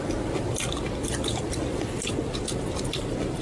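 A person biting and chewing a stalk of cooked leafy greens: faint, irregular crunchy clicks and mouth sounds.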